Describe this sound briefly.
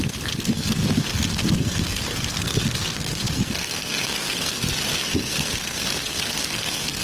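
Fountain water jet spraying onto wet stone paving, a steady rain-like hiss and splatter.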